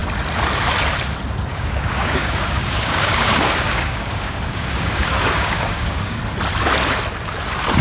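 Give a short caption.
Small waves lapping on a sandy beach.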